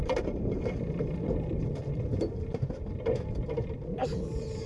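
Boat motor running steadily under wind and water noise, with scattered knocks and clicks and a brief rushing hiss about four seconds in.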